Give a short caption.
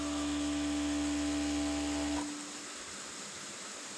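Overlock sewing machine stitching the edge of a knitted glove, running in two spells.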